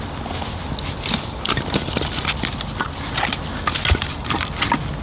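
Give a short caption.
Pieces of freshly split firewood knocking and clacking against each other as they are picked up off the ground and stacked in the arms, in irregular sharp knocks, a few of them loud.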